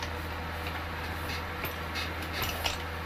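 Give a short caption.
Scattered faint clicks and light taps from handling parts of a leather office chair during assembly, over a steady low hum.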